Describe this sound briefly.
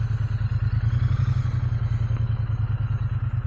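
Triumph Bonneville parallel-twin engine idling steadily.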